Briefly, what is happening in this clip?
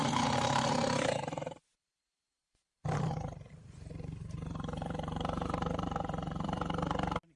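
Lion and tiger roaring and snarling.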